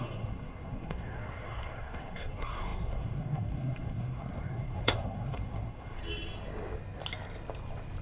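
Chewing of soft flatbread, with scattered small clicks and one sharp clink of a steel spoon against a steel bowl about four and a half seconds in, over a low steady hum.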